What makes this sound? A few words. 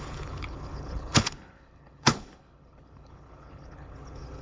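shotgun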